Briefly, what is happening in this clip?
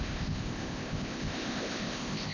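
Gentle surf washing onto a sandy beach, a steady hiss of water.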